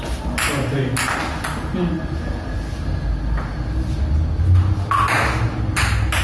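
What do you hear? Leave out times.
Table tennis rally.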